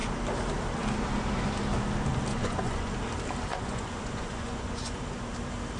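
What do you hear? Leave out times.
Bungeoppang being baked at a street stall: scattered metal clicks and clacks from the fish-shaped baking molds over a steady low hum.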